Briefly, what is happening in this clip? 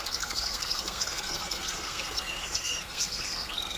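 Many small songbirds chirping and trilling rapidly and continuously over a steady rush of flowing water.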